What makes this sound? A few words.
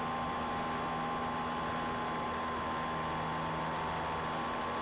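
model aircraft motor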